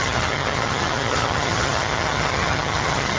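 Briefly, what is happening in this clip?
Diesel-electric freight locomotives, among them a 442 class and a CFCLA EL class, passing slowly at walking pace: a steady low diesel engine drone with the rumble of wheels on the rails.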